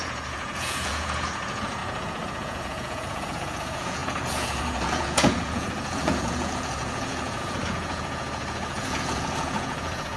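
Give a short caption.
CNG Peterbilt 320 garbage truck with a McNeilus Auto-Reach side-loader running as it creeps along the street. The engine rises and falls in spells under a faint steady whine, with a few short hisses of air and sharp knocks.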